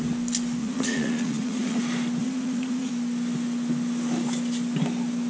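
A steady low hum at one unchanging pitch, with a few faint clicks and rustles.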